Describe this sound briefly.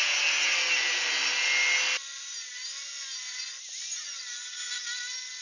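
Angle grinder with a cutoff wheel cutting across the steel wall of a gas cylinder.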